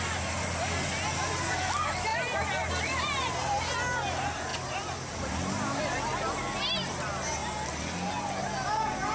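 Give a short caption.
Crowd of parade spectators chattering, over the low steady hum of slow-moving utility vehicle engines passing at walking pace.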